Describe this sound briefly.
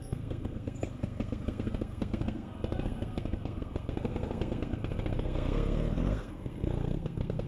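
Trials motorcycle engine running at low revs close by, its firing pulses even and quick.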